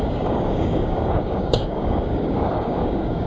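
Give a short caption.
Steady wind buffeting the microphone over the wash of ocean swell surging against a rock ledge.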